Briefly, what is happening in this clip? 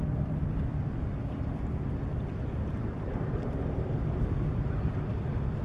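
Steady low rumble of wind on the microphone over a dull, even harbour background noise.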